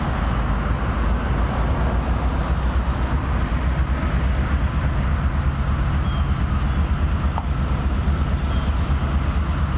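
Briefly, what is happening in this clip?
Diesel-electric switching locomotives, a GE B39-8E and an EMD GP38, running with a steady deep engine drone while working the yard.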